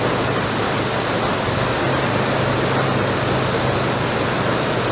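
Steady, even outdoor rush of noise with a faint low hum underneath.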